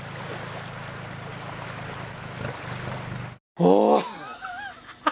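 A steady wash of noise with a low hum beneath it. It breaks off suddenly a little over halfway through, and a man's loud groan follows, with a short click near the end.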